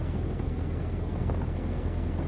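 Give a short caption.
Goodman central air-conditioner condensing unit with a replacement scroll compressor, running with a loud, steady hum under the condenser fan's noise.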